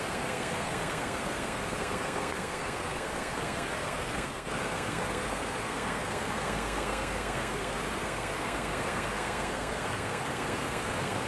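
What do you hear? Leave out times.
Fast river water rushing over rocks in rapids: a steady, even rushing.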